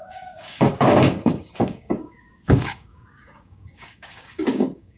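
A short squeak, then a series of thuds and knocks from things being handled and set down on a kitchen table, the loudest about a second in, with a sharp click at the end.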